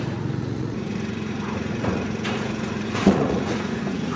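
Motor of an automated sheep dip machine running steadily, its note shifting about a second in. Several sharp knocks and clanks sound over it, the loudest a little past three seconds in, as sheep push through the galvanised steel race.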